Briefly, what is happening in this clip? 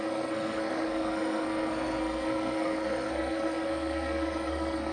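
Adcock & Shipley-built Bridgeport milling machine's motor and spindle running steadily, a smooth whir over a constant hum with no knock: the repaired spindle head runs free of the knock it was fixed for.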